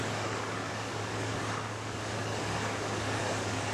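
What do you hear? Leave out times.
Onboard sound of a vehicle cruising along an open road: a steady rush of wind and road noise over a low, even engine hum.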